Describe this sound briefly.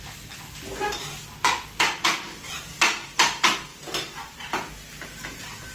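Steel ladle stirring and scraping a thick mashed-potato cutlet filling around a nonstick kadai, giving irregular clinks and scrapes of metal on the pan.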